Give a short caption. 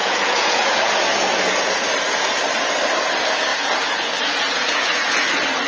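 Lionel 6-8463 Chessie System GP-20 O-gauge locomotive running on three-rail track: a steady mechanical whir of its electric motor and gears with wheel rattle.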